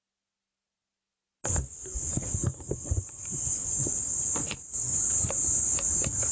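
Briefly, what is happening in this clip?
A short burst of sound.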